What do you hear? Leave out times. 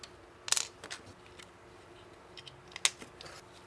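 A handful of faint, sharp clicks and ticks as small steel hex screws and an Allen key are handled and set down on a tabletop, over quiet room tone with a faint steady hum.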